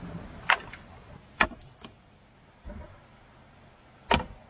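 Wind rumbling on the microphone at first, then several sharp wooden knocks and a few dull thumps as roof poles are laid across a dugout shelter.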